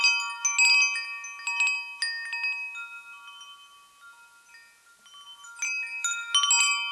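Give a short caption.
Chimes ringing: a fixed set of high metal tones struck in irregular clusters, each note ringing on and fading.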